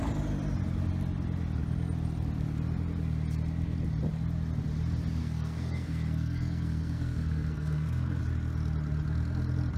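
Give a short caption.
A performance car's engine revving hard up and down again and again as it is driven around the lot, with a few short sharp noises that may be tyre squeal.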